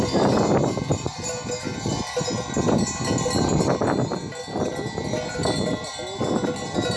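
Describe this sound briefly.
Bells on a grazing flock of sheep clinking and ringing irregularly, over a low rushing noise that swells and fades.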